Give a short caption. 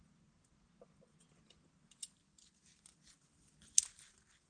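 Water pouring and dripping.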